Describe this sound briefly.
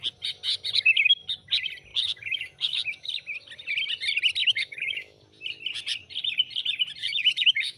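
Sooty-headed bulbul (kutilang) chattering: a dense, unbroken run of quick, busy chirps with a few short pauses, the excited call used as a lure to draw in wild bulbuls.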